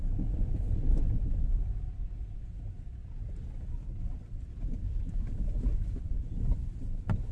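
Car driving over a rough, broken road, heard inside the cabin: a steady low road rumble, with two short knocks close together near the end as the car jolts over bumps.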